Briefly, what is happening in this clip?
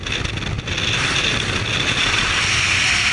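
Helicopter noise and rushing air as skydivers hang from the helicopter's skid.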